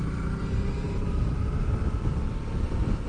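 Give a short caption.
Motorcycle engine running steadily at road speed, heard from on the bike, with a low drone and a faint whine that slowly rises in pitch.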